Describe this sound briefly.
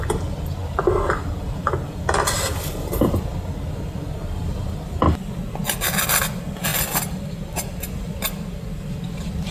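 Kitchen utensils scraping, rubbing and clinking as food is prepared, with a steady low rumble underneath.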